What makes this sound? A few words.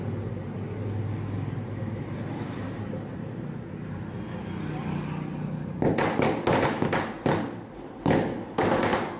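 firecracker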